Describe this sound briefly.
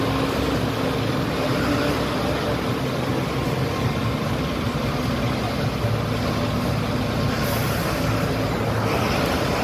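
A bus's engine running steadily at cruising speed, heard from an open side window of the moving bus, with road and wind noise.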